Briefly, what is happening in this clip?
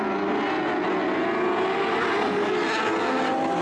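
A pack of Lightning Sprint cars, small winged sprint cars, racing on a dirt oval. Several engines run at high revs together, their pitch rising and falling again and again as the cars power down the straights and ease off for the turns.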